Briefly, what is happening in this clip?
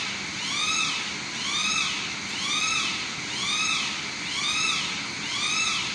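A handheld power tool's motor whine: one longer run that rises and holds.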